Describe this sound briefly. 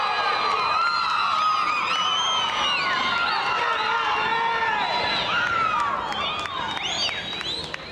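Arena crowd whooping, whistling and cheering for a reining horse's run. A few scattered whoops come first.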